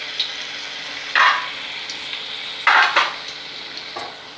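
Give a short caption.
Chapati pieces coated in maida and cornflour batter deep-frying in hot oil in a steel kadai, giving a steady sizzle.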